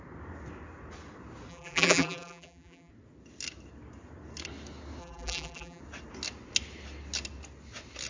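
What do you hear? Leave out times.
Hand tools working on the injector hold-down bolts.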